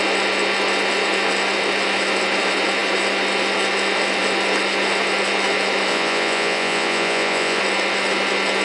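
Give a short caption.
FreshRoast SR700 hot-air coffee roaster running steadily: the fan's whir and the rattle of beans tumbling in the glass roast chamber.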